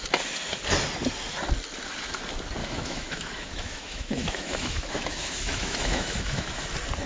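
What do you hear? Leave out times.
Downhill mountain bike ridden fast over a rough dirt track, heard from a camera on the bike or rider: frequent knocks and rattles of the bike over bumps and roots, with tyre noise on dirt.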